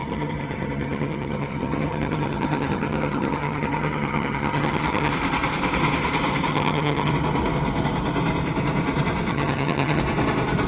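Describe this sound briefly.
Chicago and North Western 1385, a 4-6-0 steam locomotive, working hard up a grade.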